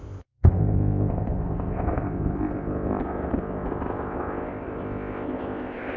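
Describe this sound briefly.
Helicopter flying low nearby: a loud, steady drone with deep low-pitched rotor and engine energy.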